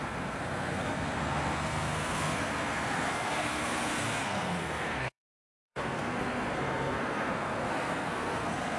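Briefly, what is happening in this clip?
Classic cars driving past in road traffic.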